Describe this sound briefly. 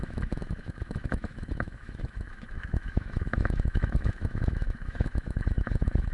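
Bicycle rolling over a loose gravel road: a continuous crunching rumble from the tyres with many small rattling knocks as the bike jolts over the stones.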